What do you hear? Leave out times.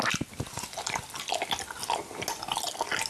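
Close-miked chewing of teeth-shaped gummy jelly candies.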